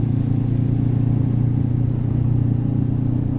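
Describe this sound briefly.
Motorcycle engine running at a steady pace under way, a low drone that rises and falls slightly in pitch.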